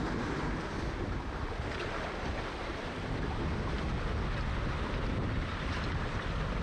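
Seawater washing and sloshing among shoreline boulders, with wind buffeting the microphone in a low rumble.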